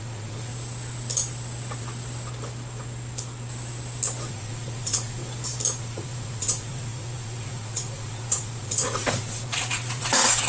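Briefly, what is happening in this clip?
Scattered light clicks over a steady low electrical hum.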